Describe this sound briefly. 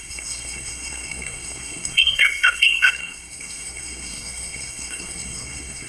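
Stripe-throated bulbul singing short phrases of quick, bubbling notes.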